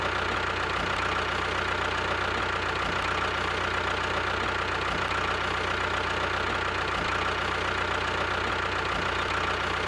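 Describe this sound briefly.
Diesel tractor engine idling steadily with an even knock.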